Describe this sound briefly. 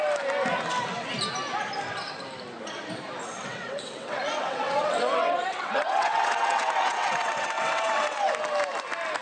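Live gym sound of a basketball game: a ball dribbling on the hardwood court, sneakers squeaking, and players and spectators calling out in a large hall.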